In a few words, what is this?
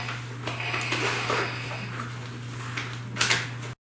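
mylar bag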